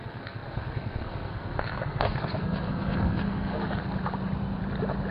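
Open-air wind rumble on the microphone, with a steady low engine hum coming in about halfway through and a few short, high chirps scattered over it.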